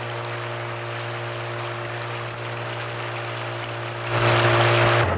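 Outboard motor of a motorised pirogue (dugout canoe) running steadily under the rush of river water along the hull. About four seconds in, the rushing noise grows louder for about a second, then the engine hum drops abruptly to a lower note.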